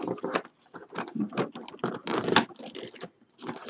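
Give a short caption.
Dry rolled paper tubes crackling and rustling as they are bent and worked through a woven paper-tube basket.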